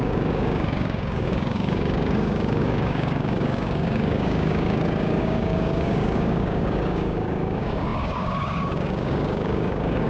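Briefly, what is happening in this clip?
Go-kart engine running hard through laps, heard close from on board the kart, with brief tyre squeals several times as the kart corners.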